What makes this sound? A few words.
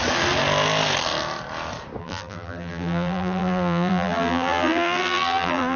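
sports car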